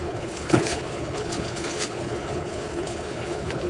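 A small paper packet being handled and torn open, heard as faint rustles and ticks, with one sharp knock about a second in, all over a steady kitchen hum.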